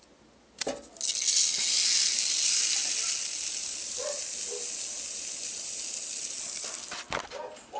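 Desiccant granules pouring out of a double-glazed window's aluminium spacer bar into a plastic bowl. The pour starts about half a second in and runs as a steady hiss for some six seconds, then ends in a few scattered clicks and ticks as the last beads drop out.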